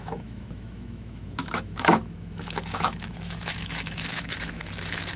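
A small clear plastic bag of screws being handled, with a few knocks about one and a half seconds in, then the bag crinkling in the hand for the last few seconds.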